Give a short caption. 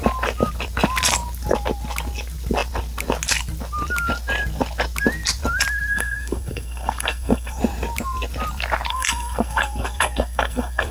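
Close-miked chewing of rice and side dishes, including braised black soybeans: a dense, irregular run of small crunches and wet mouth clicks, with a few sharper bites.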